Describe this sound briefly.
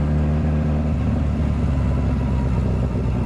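Suzuki GSX750F motorcycle's inline-four engine running under way, heard from the saddle.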